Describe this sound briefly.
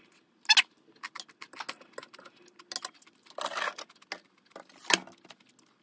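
Metal fork clinking and scraping against a ceramic plate while eating.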